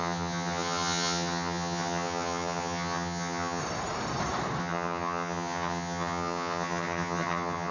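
N700A Shinkansen train pulling out of the station past the platform: a steady rumble of wheels and running gear, with a few sharp rail clacks near the end as the last cars go by.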